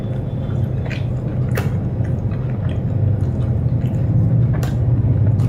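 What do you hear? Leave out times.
Close-miked eating: chewing, and the wet squish of fingers mixing rice on a plate, with small scattered clicks over a steady low hum.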